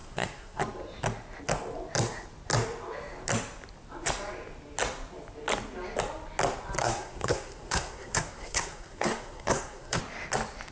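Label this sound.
slime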